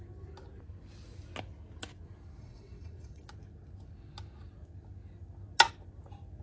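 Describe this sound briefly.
Sparse clicks and taps of kitchen utensils and dishes being handled.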